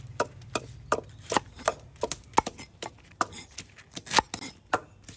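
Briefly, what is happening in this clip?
Knife chopping cabbage on a thick wooden chopping board.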